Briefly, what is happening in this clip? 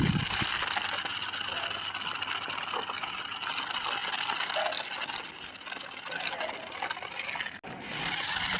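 Battery-powered RC stunt car's small electric motors whirring as its plastic wheels run over rough concrete.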